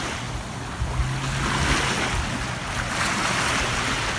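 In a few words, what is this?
lake waves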